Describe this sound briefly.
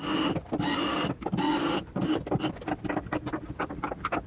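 Cordless drill run in a string of short trigger bursts, driving the clockwise screw that holds the pulley onto the Shelix cutter head's shaft.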